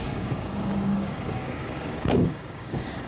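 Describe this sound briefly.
Phone handling noise as the phone rubs against a jacket while being moved, over a steady vehicle rumble.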